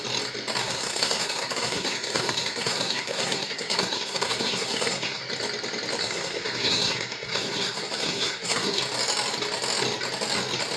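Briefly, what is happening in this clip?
Electric hand mixer running steadily, its wire beaters whipping stiffly beaten egg whites in a bowl as egg yolks are mixed in one at a time.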